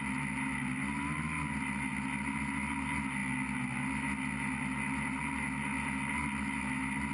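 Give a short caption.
Electric motors and propellers of an FPV tricopter, heard from its onboard camera, running as a steady, loud whine.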